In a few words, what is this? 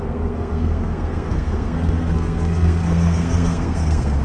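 wind noise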